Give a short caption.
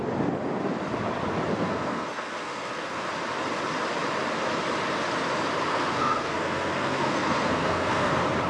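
Steady drone of idling diesel semi-trucks.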